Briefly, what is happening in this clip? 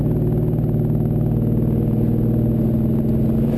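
V8 car engine and road noise heard from on the car while driving.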